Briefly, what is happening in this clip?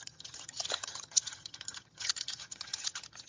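A foil wrapper on a 1994 Fleer Ultra football card pack being torn open and crinkled by hand.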